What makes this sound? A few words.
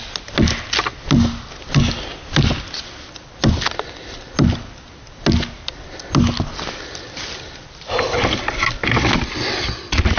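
axe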